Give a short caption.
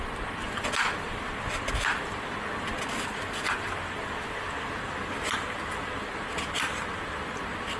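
Kitchen knife slicing through a guava and tapping the cutting board.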